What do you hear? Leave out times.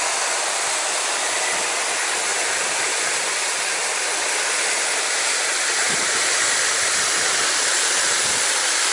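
Rushing water of a mountain stream.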